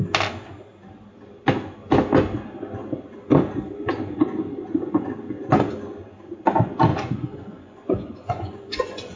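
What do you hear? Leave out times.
Screwdriver backing out the small screws of a metal ECU case, with irregular clicks, scrapes and knocks as the screwdriver and the aluminium housing are handled.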